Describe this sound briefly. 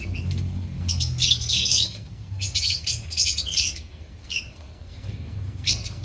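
A flock of lovebirds, Fischer's and blue opaline, chattering in dense bursts of shrill high chirps with short lulls between, and wings flapping now and then as birds fly about the cage. A low steady hum runs underneath.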